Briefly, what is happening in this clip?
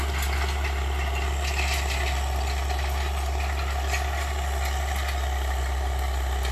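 Zetor 16145 tractor's six-cylinder turbo diesel running steadily under load as it pulls a field cultivator: a deep, even drone that swells slightly as the tractor comes closest.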